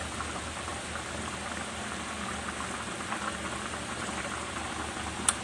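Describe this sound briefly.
Squash-and-sardine stew bubbling at a steady boil in a metal pan.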